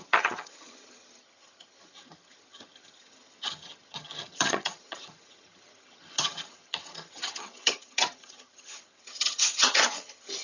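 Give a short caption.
Irregular metal clinks, scrapes and rattles of hand tools working on a billhook's handle and of its loose stacked washers being slid off the tang onto a wooden workbench, with several louder clatters.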